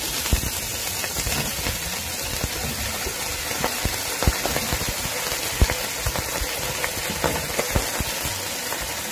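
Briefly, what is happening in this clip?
Raw chicken pieces going into hot oil with browned onion and garlic-ginger paste.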